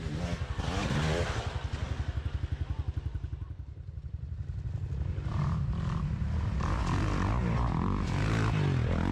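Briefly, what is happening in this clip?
Dirt bike engines revving hard as several riders come past one after another, each swelling and fading, with the pitch rising and falling through the gears.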